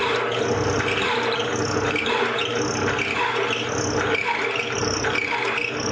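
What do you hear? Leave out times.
Drill press running with a 2-1/8 inch hole saw boring through a wooden board.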